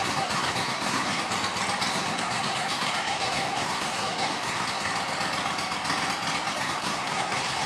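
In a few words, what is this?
motorcycle engine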